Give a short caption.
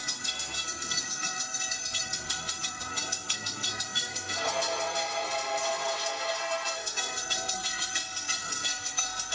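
Railroad grade-crossing bell ringing steadily while an approaching train sounds its multi-chime horn.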